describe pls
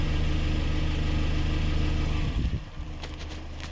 Sound effects > Other mechanisms, engines, machines
Description (Car) "Car Idling: whirring fans, moving pistons, steady but faint exhaust hum. Close-range audio captured from multiple perspectives (front, back, sides) to ensure clarity. Recorded with a OnePlus Nord 3 in a residential driveway in Klaukkala. The car recorded was a Toyota Avensis 2010."